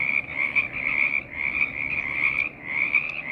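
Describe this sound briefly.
Chorus of many frogs calling at once, their overlapping calls merging into a dense, continuous pulsing din with no pauses.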